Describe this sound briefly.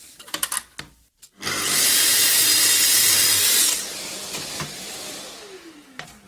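Festool TS 55 REBQ plunge-cut tracksaw on its guide rail: after a few clicks.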